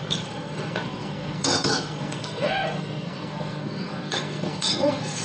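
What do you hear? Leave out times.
Kitchenware, dishes and utensils, clinking and knocking as it is handled.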